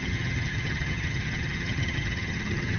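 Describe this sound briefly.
Briggs & Stratton LO206 four-stroke kart engine idling close to the microphone.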